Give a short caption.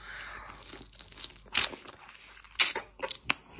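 A man biting and chewing into a lemon wedge held close to the microphone.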